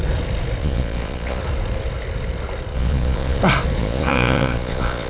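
Wind rushing over the camera microphone and gravel-bike tyres rolling on a dirt fire road, heard as a steady low rumble. About three and a half seconds in come a short rising yelp and a brief vocal sound from the rider.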